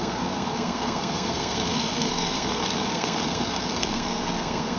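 Bacon-wrapped duck pieces sizzling on a gas grill over small flare-ups of flame: a steady hiss with a few faint crackles.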